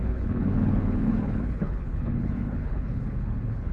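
Yamaha Ténéré 700's parallel-twin engine running at low, steady revs.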